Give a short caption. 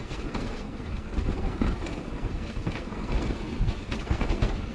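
Mountain bike riding down a wet, muddy trail: tyre noise on wet ground and frequent clattering knocks as the bike goes over bumps and roots, with wind on the microphone.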